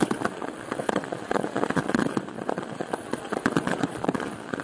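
Aerial fireworks going off in quick succession: a dense, irregular run of pops and crackles from bursting shells.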